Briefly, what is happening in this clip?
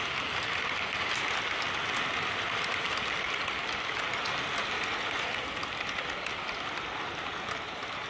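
Model railway train rolling along the track: a steady rustle of small wheels on the rails, with a few sharp clicks as the coaches pass over rail joints.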